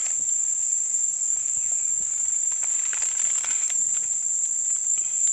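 Insects shrilling in one steady, unbroken high-pitched tone, with a few faint ticks and rustles around the middle.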